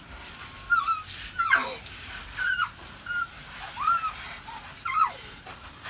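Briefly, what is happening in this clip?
A girl squealing in short, high-pitched bursts again and again as a garden hose sprays her with water, the spray hissing steadily underneath.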